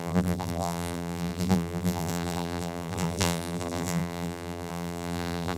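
Light, irregular clicks and taps of hand tools on a 3D printer hot end: a small combination wrench and groove-joint pliers knocking against the metal heater block as the wrench is fitted to loosen the nozzle.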